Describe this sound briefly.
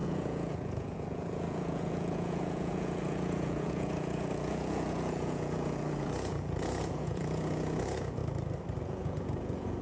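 Megamoto 212 minibike's 212cc single-cylinder four-stroke engine running steadily under throttle on a dirt trail, its pitch rising and falling a little. A few brief sharp noises cut in over the engine.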